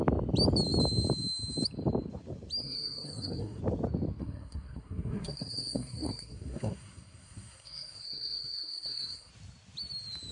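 Sheepdog handler's whistle blowing five commands to a working dog, each a high steady note of about a second or less, some with a quick bend in pitch at the start or end. A low rumbling noise runs underneath, loudest in the first half.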